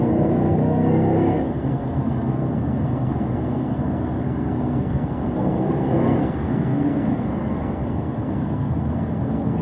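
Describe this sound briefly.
Chevrolet Camaro SS 1LE's 6.2-litre V8, heard from inside the cabin at track pace, its revs climbing in long pulls and dropping back sharply a couple of times between them.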